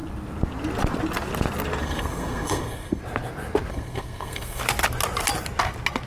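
Scattered sharp clicks and knocks from a phone camera on a tripod being handled and picked up. The tripod has just broken.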